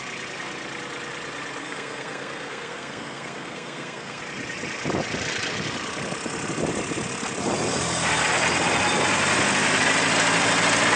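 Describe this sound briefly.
Kubota 21 hp compact tractor's diesel engine running steadily while the tractor works a rotary tiller through the soil.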